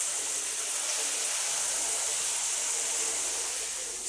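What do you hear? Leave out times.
Tap water running steadily from a bathroom mixer faucet and splashing into a washbasin partly filled with standing water.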